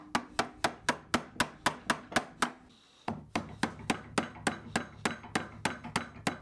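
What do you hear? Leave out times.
Mallet striking a chisel cutting into beech.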